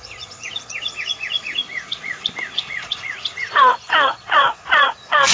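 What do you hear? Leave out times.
Rio Grande wild turkey toms gobbling.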